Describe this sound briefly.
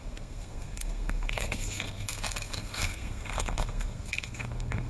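Close-up crinkling, crunching and clicking of Kinder Joy egg packaging and plastic capsules being handled and opened.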